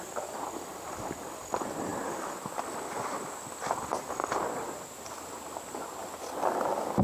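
Footsteps of a person walking through grass and brush, with irregular rustling and soft snaps underfoot. A single sharp crack stands out about four seconds in.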